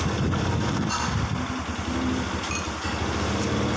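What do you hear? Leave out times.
A small engine running steadily.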